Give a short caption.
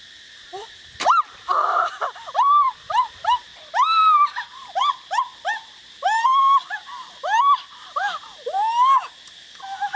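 Frogs calling in a flooded rice paddy.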